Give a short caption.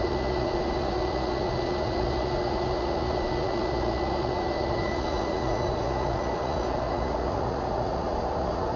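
Table saw and shop dust collector running together: a steady, loud whir with a constant hum and a thin high whine.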